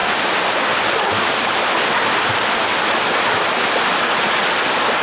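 Water cascading over the artificial rocks of a pool water slide, a steady rushing.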